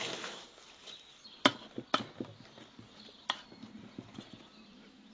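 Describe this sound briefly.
A metal spoon scraping and tapping against an enamel basin as damp bulgur dough is pressed and worked.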